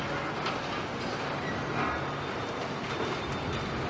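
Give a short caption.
Diesel engines of tracked hydraulic excavators running steadily, with scattered clattering and knocks as a grapple and bucket handle and drop concrete rubble and scrap.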